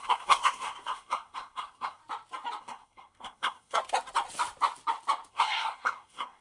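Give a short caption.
Domestic chickens clucking in quick, dense runs of short calls, with a few louder squawks.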